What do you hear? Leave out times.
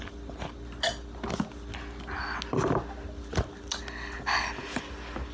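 Scattered clicks, knocks and short rustles of hands handling the recording phone close to its microphone.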